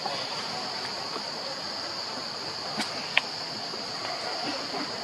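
Steady high-pitched drone of insects, with a faint click about three seconds in and a short high chirp just after it.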